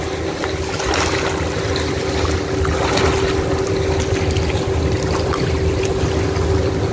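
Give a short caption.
Distant diesel engine of a pusher tug driving a barge convoy, a steady hum, with wind rumbling on the microphone and a few light clicks.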